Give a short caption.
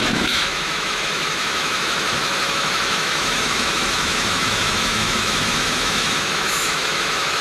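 Small electric motors and gearing of a motorised Lego train and gantry crane whirring.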